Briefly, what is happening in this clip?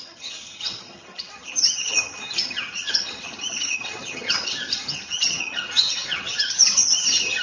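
Star finches chirping in an aviary.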